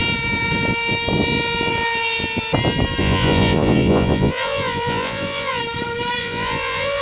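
High-pitched whine of control-line combat models' small 2.5 cc two-stroke engines at full speed, held steady at first. After a short stretch of rushing noise around the middle, the pitch swings up and down about once a second as the models circle on their lines.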